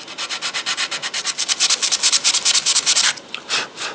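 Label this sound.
sandpaper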